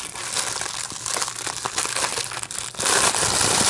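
Clear plastic bag crinkling and crackling as hands work it open, getting louder about three seconds in.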